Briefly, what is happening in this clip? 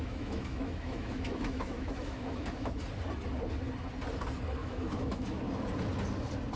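Passenger train running along the track, heard from on board: a steady loud rumble with the wheels clattering in irregular sharp clicks over rail joints.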